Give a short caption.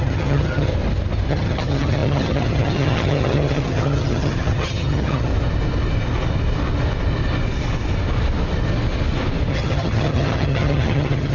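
Doublestack intermodal freight cars rolling past at about 25 mph.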